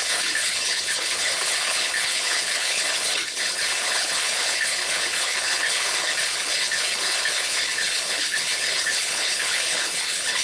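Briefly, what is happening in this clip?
Electric drill spinning a flexible-shaft stone cylinder hone inside the cylinder bore of a Briggs & Stratton 14.5 HP OHV engine, the stones grinding steadily against the fluid-wetted cylinder wall. The drill is running a little faster than ideal for honing.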